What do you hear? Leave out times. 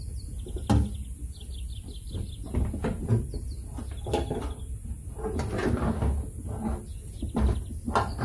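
Microfiber cloth wiping bug-and-tar remover across a loose painted car fender: irregular rubbing strokes with sharp knocks as the panel shifts on its plastic stand.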